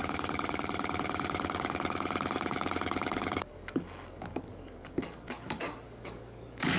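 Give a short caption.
Eachine ET5S miniature horizontal two-cylinder model engine running fast with a rapid, even beat.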